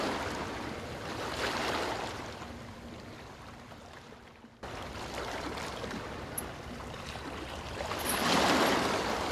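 Rushing noise that swells and fades like waves washing in, three times, with an abrupt cut about four and a half seconds in.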